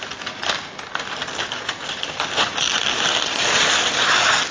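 Scissors cutting a sheet of baking paper, with the paper crinkling. A run of short snips and crackles is followed, about three seconds in, by a steady rasp of about two seconds.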